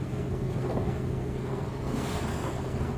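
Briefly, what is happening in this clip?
A fishing boat's engine running steadily at one pitch, with a few sharp knocks on the deck.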